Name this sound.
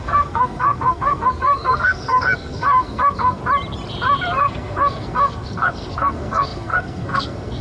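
goose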